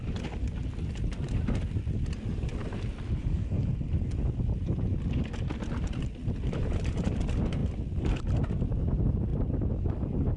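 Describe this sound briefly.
Wind noise buffeting an action camera's microphone on a mountain bike riding down dirt singletrack, with tyre noise on the dirt and scattered clicks and rattles from the bike over bumps.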